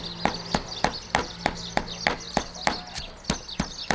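Stone pestle pounding chillies and garlic into curry paste in a stone mortar: a steady run of sharp knocks, about three a second, that stops near the end.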